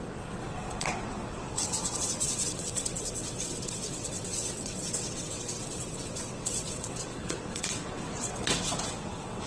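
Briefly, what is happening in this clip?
Seasoning shaker shaken over a bowl of salad: a fast, dry rattle of grains with a few sharp clicks.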